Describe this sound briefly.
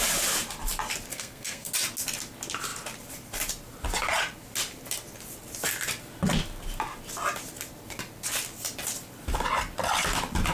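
Trading cards and their packaging being handled: irregular soft rustles, clicks and taps.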